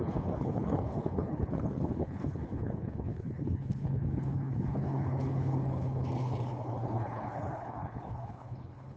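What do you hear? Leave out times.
Wind buffeting the microphone with road noise while riding an electric bike.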